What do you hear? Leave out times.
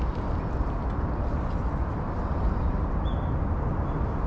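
Cat eating from a metal plate, faint clicks of chewing and licking, over a steady low rumble of background noise.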